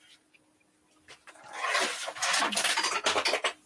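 Rustling and scraping of paper as the art journal is handled and lifted off the work surface. The noise starts about one and a half seconds in and lasts about two seconds.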